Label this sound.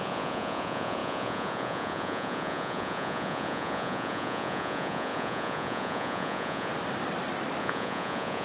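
river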